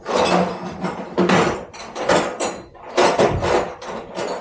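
Tools and metal parts clattering and knocking as they are handled and rummaged through, in about five short bursts.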